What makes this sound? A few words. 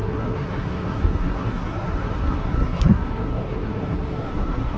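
wind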